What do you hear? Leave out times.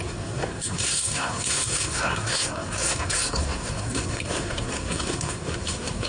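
Close-miked eating sounds: irregular wet clicks and smacks of biting and chewing on braised meat, over a faint steady low hum.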